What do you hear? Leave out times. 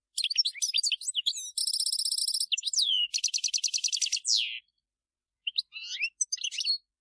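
European goldfinch singing in the Serfati style.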